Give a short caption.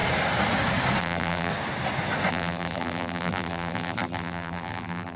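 A heavy motor vehicle passing on the street.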